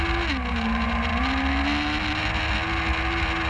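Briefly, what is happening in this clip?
Onboard engine of a Superlite race car, its pitch rising and falling again and again as the throttle is opened and lifted through tight corners.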